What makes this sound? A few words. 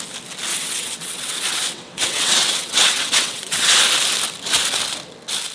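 plastic wrap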